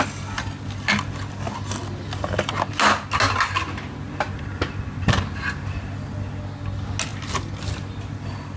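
Irregular sharp clicks and knocks, a dozen or so, with the loudest cluster about three seconds in, over a faint steady low hum.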